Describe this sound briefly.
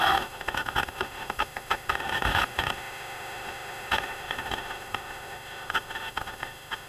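Wind rushing over an action camera's microphone, with a jacket rubbing and scraping against the camera housing.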